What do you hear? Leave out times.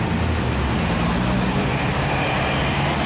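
Traffic climbing a steep hill: heavy container trucks' diesel engines straining under load, their engine notes slowly rising in pitch over a steady rumble of tyres and passing vehicles.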